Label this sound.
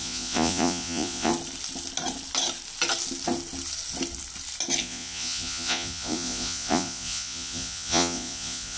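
frying onions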